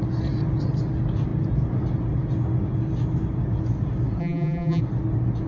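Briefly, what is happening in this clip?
Steady vehicle rumble with a constant low hum.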